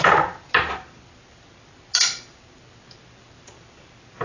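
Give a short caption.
Utensils clinking and scraping against a china dinner plate as food is served onto it: several short clatters with pauses between them.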